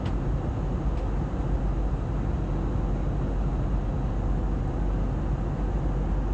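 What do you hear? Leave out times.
Steady cabin noise of an Airbus A321LR in flight: an even rush of airflow and engine drone.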